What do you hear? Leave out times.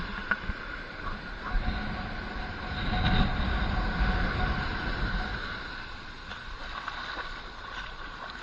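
Seawater sloshing and lapping around a waterproof action camera held at the surface.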